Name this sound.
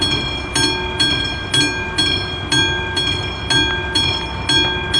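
crossing bell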